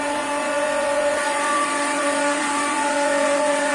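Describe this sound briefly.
Swimming-pool filter pump's electric motor switched on. It starts at once and runs with a steady pitched hum, pushing water through the sand filter on backwash.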